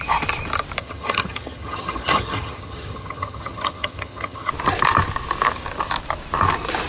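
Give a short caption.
Scattered light clicks, knocks and handling noise from a bent metal antenna radial rod being bent straight by hand.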